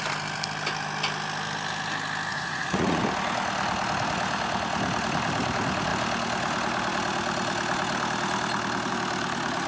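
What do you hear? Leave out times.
Vintage tractor engine running steadily at low revs.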